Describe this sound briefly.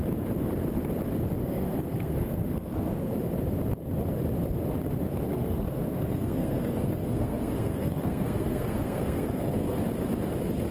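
Wind buffeting an action camera's microphone during a fast bicycle descent: a loud, steady, low rush with no breaks.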